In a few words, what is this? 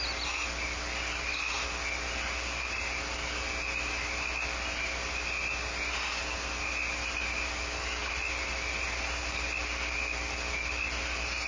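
barn owl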